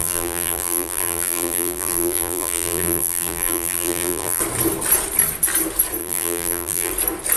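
Cow being milked by hand into a steel bucket: jets of milk squirting into the pail in a steady rhythm, about two strokes a second.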